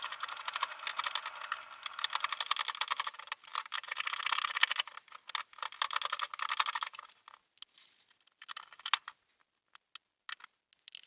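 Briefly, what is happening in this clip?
Hook knife shaving the inside of a green birch cup.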